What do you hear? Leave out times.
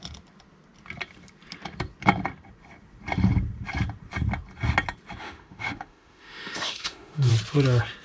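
Small metal parts and hand tools being handled during workbench assembly of a chainsaw: scattered clinks, taps and light scrapes.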